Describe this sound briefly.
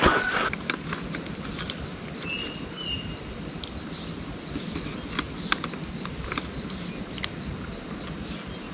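Insects droning steadily at a high pitch in hillside forest.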